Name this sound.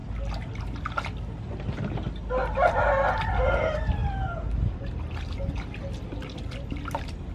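water splashing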